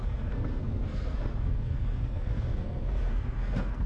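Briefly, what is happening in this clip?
Wind buffeting the microphone of a camera riding on a mountain bike at speed, a steady low rumble, with scattered clicks and knocks from the bike and its tyres on a dirt singletrack.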